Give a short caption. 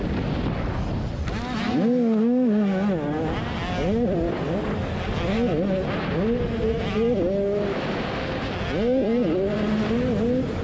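Dirt bike engine recorded on board while racing, revving up and down over and over as the rider opens and closes the throttle and shifts through the turns and jumps.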